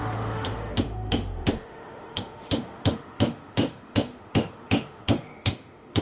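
Hammer striking the back of a machete again and again, about three blows a second, driving the blade through an amberjack to cut it into steaks.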